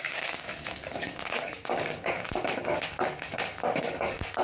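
A wooden spatula stirring a tempering of mustard seeds, cumin, curry leaves and dried red chillies frying in hot coconut oil in a metal kadai. Repeated sharp clicks of the spatula against the pan sound over a light sizzling hiss of the frying.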